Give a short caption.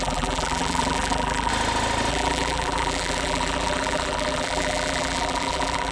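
Freshly rebuilt Fiat 500 F 499cc air-cooled two-cylinder engine started for the first time.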